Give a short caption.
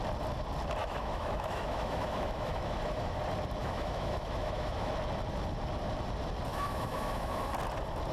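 A road vehicle's engine running while under way, with heavy wind rushing over a camera mounted on the bodywork; the engine note rises and falls with the revs.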